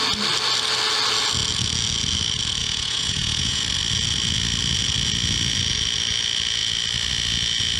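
Angle grinder with an abrasive cut-off wheel running at a steady high whine while cutting slots into a steel bar, throwing sparks. Near the end the sound dips briefly a few times.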